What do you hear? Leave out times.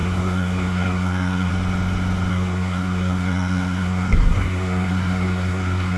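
Cessna 150's four-cylinder Continental O-200 engine and propeller droning steadily at cruise power, heard from inside the cabin, with a low, even hum that does not change.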